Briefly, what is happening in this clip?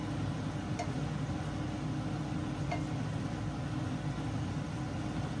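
A steady low mechanical hum.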